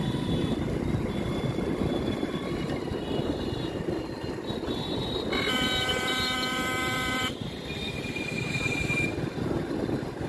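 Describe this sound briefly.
Motorcycle engine running steadily under way, with road noise.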